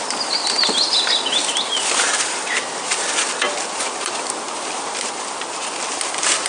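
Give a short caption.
Pliers clicking and scraping on a rusted, seized gearshift cable joint. The sound is a string of small, irregular metal clicks and taps.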